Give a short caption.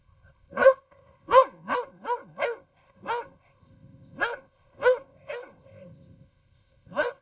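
Beagle hound barking at point at a tortoise it has found, the bay of a hound holding stationary quarry. The sharp barks come in quick runs of several, broken by short pauses.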